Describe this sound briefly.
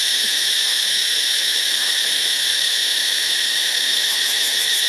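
Steady, dense insect chorus filling the high range without a break.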